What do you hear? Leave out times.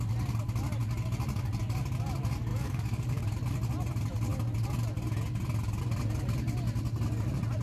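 Drag race car's engine running loud and steady without revving, with crowd voices over it.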